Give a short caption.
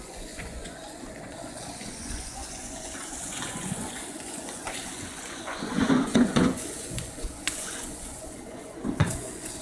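Liquid splashing and sizzling as basting liquid is ladled over split chickens on a hot charcoal grill, with low rumbles of wind on the microphone.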